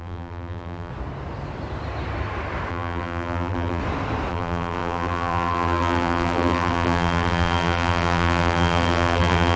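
A car's engine and tyres approaching and pulling in, growing steadily louder for about ten seconds, then cut off abruptly.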